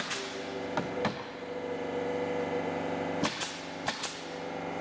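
Pneumatic nail gun driving nails into wooden ceiling boards: about seven sharp cracks, some in quick pairs, over a steady motor hum.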